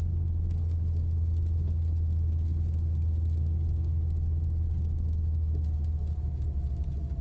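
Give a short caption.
A car driving on a wet road, heard from inside the cabin: a steady low engine and tyre rumble.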